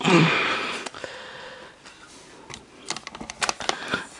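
Handling noise from a laptop being unpacked and opened: a rustle lasting about a second near the start, then a run of light clicks and taps from the lid and body. A man's voice starts briefly at the very end.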